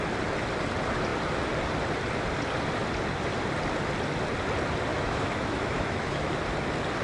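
Steady rush of fast-flowing river current.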